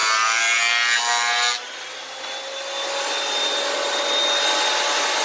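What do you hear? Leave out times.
Benchtop thickness planer running with a steady motor whine as a wooden board is fed through. The pitch sags and recovers several times as the cutterhead takes the cut, with short dips between passes.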